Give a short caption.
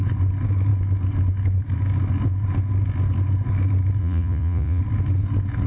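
Wind buffeting a seat-post-mounted action camera on a moving bicycle, mixed with rolling and road vibration from the bike, heard as a loud, steady low rumble with constant fluttering.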